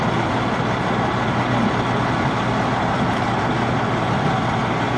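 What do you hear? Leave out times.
A military heavy truck's diesel engine running steadily, with people talking around it.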